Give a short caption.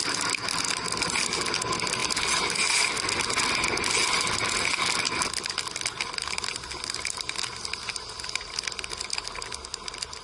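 Heavy rain pelting a car's roof and windshield, heard from inside the car as a dense patter of drops.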